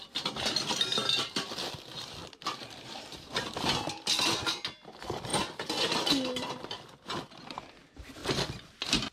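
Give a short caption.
Hands rummaging through stored household items: hard objects clinking and clattering against each other, with rustling, in irregular bursts.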